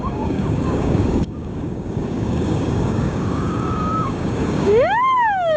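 Shallow surf washing and churning in a steady rush, with wind buffeting the microphone. Near the end a child gives one loud "Woo!" that rises and then falls in pitch as the foam washes over.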